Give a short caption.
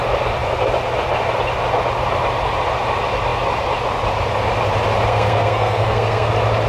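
NSWGR 59 class steam locomotive 5910 hauling a long passenger train, heard from a distance: a steady running noise of the train on the rails, with a few scattered clicks and no whistle.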